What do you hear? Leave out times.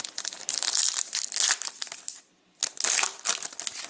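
Plastic wrapper of a 2012 Topps Finest Football trading card pack being torn open and crinkled by hand.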